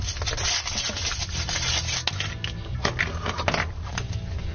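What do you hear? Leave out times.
Hands unpacking a chocolate surprise egg: a cardboard box handled, the chocolate shell cracked open, and the plastic toy capsule inside pried apart, giving a run of irregular clicks, taps and rustles.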